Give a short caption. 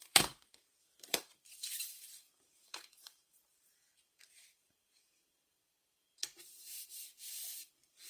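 Card stock being handled on a glass craft mat: a few sharp taps and knocks.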